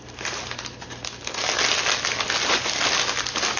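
A plastic chip bag of Rancheritos corn chips crinkling as it is handled and squeezed, loud at first, easing off briefly, then crackling densely again from about one and a half seconds in.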